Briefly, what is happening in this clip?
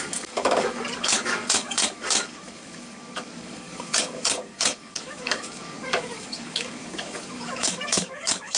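Pneumatic nail gun firing nails into pallet-wood boards.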